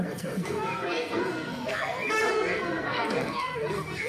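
Children talking and calling out while they play, several voices overlapping, with one child's high-pitched call about two and a half seconds in.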